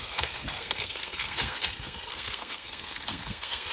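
Irregular crackling and rustling of dry leaf litter underfoot as gray langur monkeys and a person move across the forest floor.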